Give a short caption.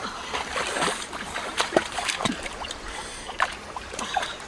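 Water splashing and sloshing at a river, broken by many small irregular knocks and clicks.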